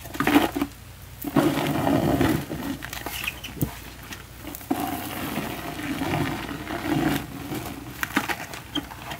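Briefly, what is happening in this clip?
Powdered scouring cleanser shaken from a canister into a plastic bucket: soft, uneven pattering of the powder landing, with scattered sharp taps of the can.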